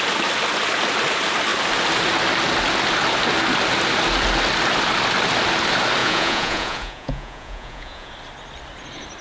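Steady rushing of flowing water, like a mountain stream, that cuts off abruptly about three quarters of the way through, leaving a much quieter background with a few faint high chirps.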